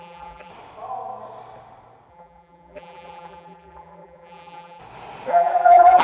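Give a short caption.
Airsoft guns firing indoors.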